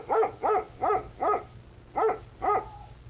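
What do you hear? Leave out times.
A dog barking faintly in the distance.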